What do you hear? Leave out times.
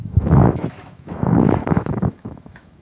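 Small plastic Lego pieces clicking and rattling as they are handled and fitted together.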